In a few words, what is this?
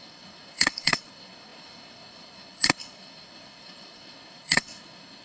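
computer mouse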